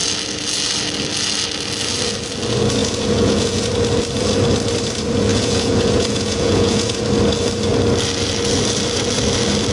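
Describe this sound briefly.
Pulsed stick-welding arc crackling and sizzling steadily as a 1/8-inch 6010 electrode burns at 120 amps, the pulse set at 1.5 Hz.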